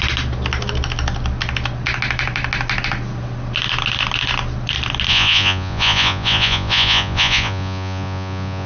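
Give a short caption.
Typing sound test of a custom KBD8X MKIII mechanical keyboard: Durock Blue Lotus T1 tactile switches under GMK doubleshot ABS keycaps, on a carbon fiber plate, top- and gasket-mounted with foam, built for a muted, lower-pitched sound. Bursts of rapid keystrokes with short pauses between them.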